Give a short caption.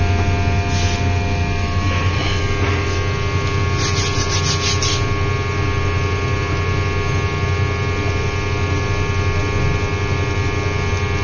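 A steady electrical hum with several fixed tones throughout.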